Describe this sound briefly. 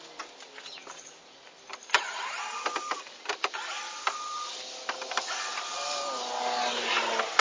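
Electric drill backing screws out of a canoe's wooden gunwales: the motor's faint whine comes in short runs that glide up and down in pitch, with scattered clicks and knocks between them.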